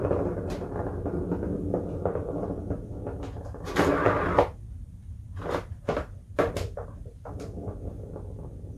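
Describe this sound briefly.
Cat's Turbo Scratcher toy.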